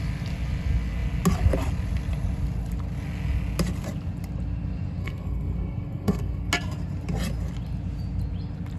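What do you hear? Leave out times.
Spoons and serving utensils clinking against bowls and pots as food is scooped out and served: about a dozen sharp, scattered clinks over a steady low hum.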